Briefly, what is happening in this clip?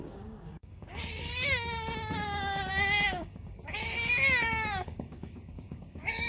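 White domestic cat meowing loudly and repeatedly: eight calls. The first is drawn out.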